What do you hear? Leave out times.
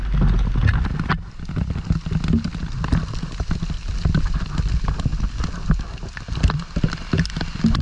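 Dual-sport motorcycle riding, its engine a steady low rumble under wind and water noise, with water and slush splashing.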